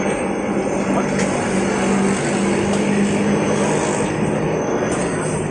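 A steady low mechanical hum over an even wash of background noise, with a few faint clicks.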